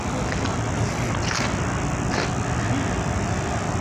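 Steady low rumble of a moving vehicle, with a few light clicks about half a second, one and a half and two and a half seconds in.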